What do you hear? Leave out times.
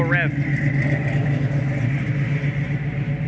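A 1967 Camaro's fuel-injected 6.0-litre Vortec V8 idling steadily through its full exhaust with a deep, even thump.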